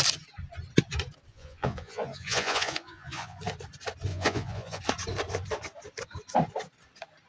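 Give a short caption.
A small hand saw cuts through the woody trunk of a sancang bonsai stock with quick back-and-forth strokes, pausing briefly a few times.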